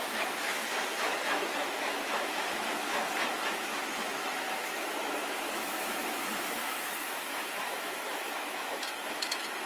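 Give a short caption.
A steam-hauled train departing.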